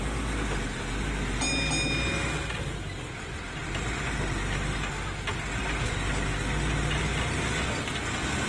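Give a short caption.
MSRTC bus's diesel engine running while the bus drives, heard from inside the cabin, with road noise and rattles of the body.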